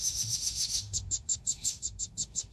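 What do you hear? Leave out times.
Velvet-fronted nuthatches calling.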